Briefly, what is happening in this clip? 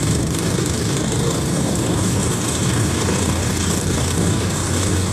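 Motorcycle engine running steadily under way, a constant low drone with road noise.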